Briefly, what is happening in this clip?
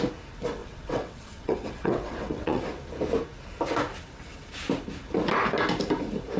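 Plywood jig arms and wooden frame strips knocking, clattering and sliding on a workbench as they are laid out and fitted together into a square, in irregular taps and rubs.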